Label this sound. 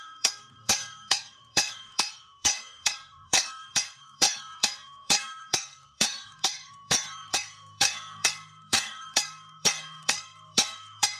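hammer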